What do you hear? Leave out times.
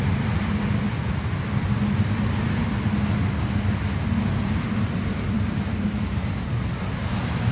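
A motor boat's engine running with a steady low drone, heard inside the wheelhouse.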